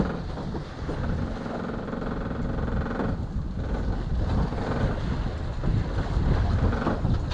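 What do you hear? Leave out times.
Small boat's engine running steadily under wind and sea noise, with occasional sharp knocks and clicks.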